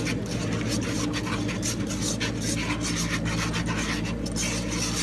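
Metal whisk scraping and stirring thickening gravy in a cast-iron Dutch oven: a continuous quick rasping of wire against the pot, over a low steady hum.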